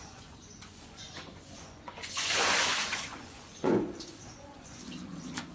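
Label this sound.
water splash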